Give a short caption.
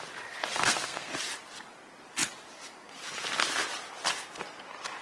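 Rustling of a fabric stuff sack and a canvas backpack being handled and unpacked, in several short swells, with a few sharp clicks among them.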